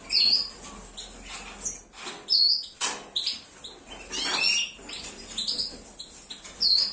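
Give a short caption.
Caged European goldfinches and canaries giving many short, high chirping call notes, with wings fluttering and light clicks and knocks as they move about the wire cages.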